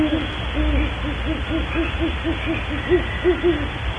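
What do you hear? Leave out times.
Great horned owl hooting: series of short, low hoots repeated through most of the stretch.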